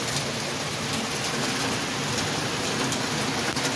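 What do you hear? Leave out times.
Heavy thunderstorm rain pouring steadily, with gusty wind through the trees.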